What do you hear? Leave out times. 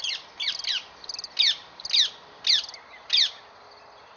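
Rose-ringed parakeet squawking: short, shrill calls that each drop sharply in pitch.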